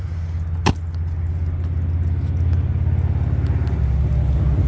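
A motor vehicle's engine idling with a low, even pulse, growing slowly louder toward the end. A single sharp click comes about a second in.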